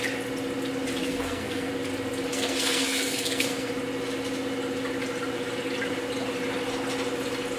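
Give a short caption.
Potter's wheel running with a steady hum while wet hands slide and squelch on the spinning clay vase.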